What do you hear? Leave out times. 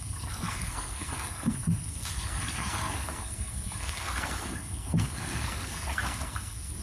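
Small wooden boat being paddled through calm canal water.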